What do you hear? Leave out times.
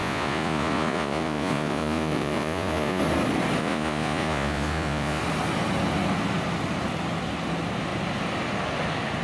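Diesel engines of heavy Scania fire engines, a turntable ladder truck and a rescue pumper, pulling out and accelerating past with a low rumble.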